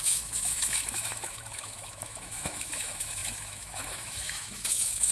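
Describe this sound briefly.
Muddy pond water splashing and sloshing as a young Asian elephant wades in it and throws water with her trunk, coming and going in uneven surges.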